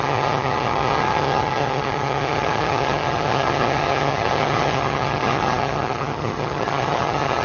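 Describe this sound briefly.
Chevrolet C5 Corvette Z06's LS6 V8 racing at full throttle, heard from inside the cockpit, with several upshifts as speed climbs.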